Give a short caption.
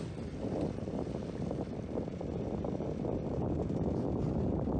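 A boat's motor runs with a low, steady hum.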